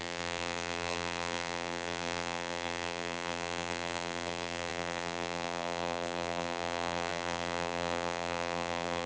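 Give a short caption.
Norfolk Southern intermodal freight train of double-stack well cars and trailer flatcars rolling past close by: a steady rumble of steel wheels on rail, with faint high squealing tones from the wheels.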